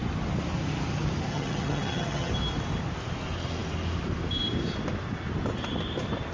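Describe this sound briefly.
Steady road traffic running past, with several short vehicle horn toots.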